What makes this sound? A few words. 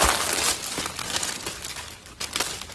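plastic bag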